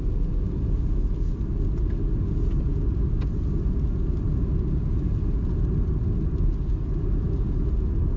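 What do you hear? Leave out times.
Car driving on a wet road, heard from inside the cabin: a steady low rumble of engine and tyres.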